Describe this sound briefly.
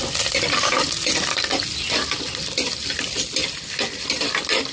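Curry leaves, dried red chillies and whole spices sizzling and popping in hot oil in a clay pot, the first tempering of a South Indian curry, stirred with a metal spoon that scrapes and clicks against the pot.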